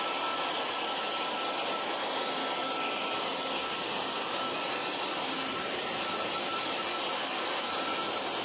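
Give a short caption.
Corded electric leaf blower running steadily at full speed, a rush of air with a constant high whine, blowing debris across the floor.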